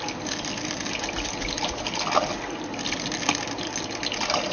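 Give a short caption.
Mainstays 12-cup drip coffee maker brewing: a steady trickle of coffee into the glass carafe.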